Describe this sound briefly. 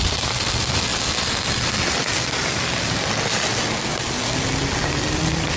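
Meat skewers sizzling on a charcoal grill.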